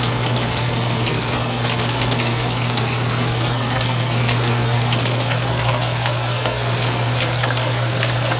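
Water spraying from small sprinkler nozzles on PVC risers in an aeroponic tote and pattering against its plastic walls. The nozzle holes have been drilled bigger, so they spray hard and wide. A steady low hum runs underneath, and there is one low bump near the end.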